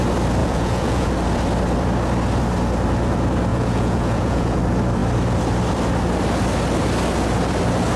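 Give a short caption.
Fishing boat's engine running steadily at cruising speed, a constant low drone under the rushing hiss of the wake and water along the hull.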